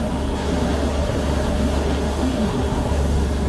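Steady machinery hum of a runoff water-treatment plant: a strong low drone with a few steady tones above it and an even hiss, unchanging throughout.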